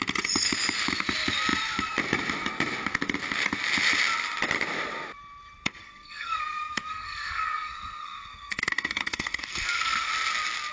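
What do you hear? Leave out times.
Aerial fireworks going off. A dense run of rapid bangs and crackling comes first.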